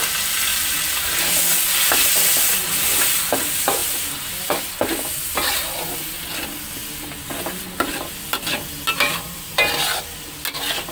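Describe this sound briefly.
Ground spice paste sizzling in hot oil in a metal wok.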